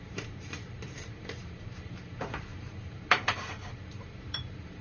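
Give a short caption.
Scattered light clicks and taps of kitchen items being handled, over a low steady hum.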